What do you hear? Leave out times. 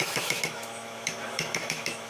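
Workshop tool work.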